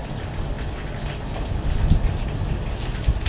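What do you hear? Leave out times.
Steady rain falling, with many small drops ticking close to the microphone.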